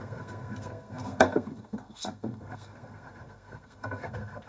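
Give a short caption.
Metal lathe carriage parts being handled and fitted by hand: scattered clinks and knocks of metal on metal, with two longer stretches of scraping and rubbing.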